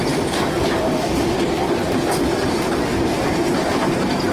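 Vintage passenger train rolling along the track, its wheels clacking over the rail joints under a steady rumble and drone.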